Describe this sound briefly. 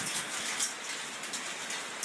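Heavy thunderstorm downpour, a steady dense rush of rain with many sharp ticks of drops striking nearby surfaces.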